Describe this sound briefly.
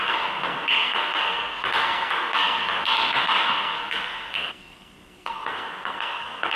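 Table tennis rally.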